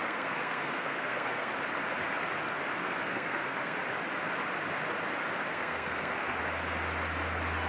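Fast, shallow river rushing over rocks: a steady, even rush of whitewater. A low steady hum comes in near the end.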